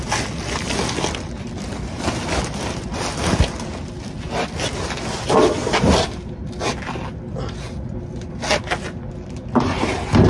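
A heavy plastic trash bag rustling as it is hoisted up over the rim of a steel dumpster, then dull thumps as it is tipped in, about five and six seconds in. A louder thump comes near the end.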